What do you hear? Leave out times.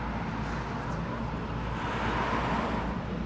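An engine running steadily.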